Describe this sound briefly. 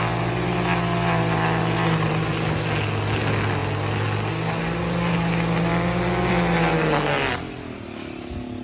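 Engine-powered string trimmer (weed eater) running steadily at high speed while edging a lawn, its line cutting grass along the border.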